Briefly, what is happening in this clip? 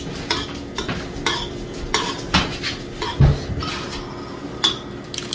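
Metal spoon stirring soup in a bowl.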